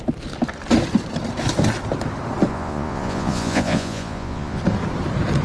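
Handling noise at an ice cooler: a plastic bag of ice crinkling and rustling, with irregular knocks and clatter against the plastic cooler. A louder knock comes near the end as the lid is shut.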